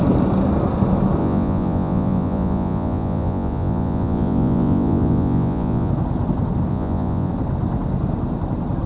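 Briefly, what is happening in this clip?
Honda Win 100 motorcycle being ridden, its small single-cylinder four-stroke engine running under steady wind and road noise.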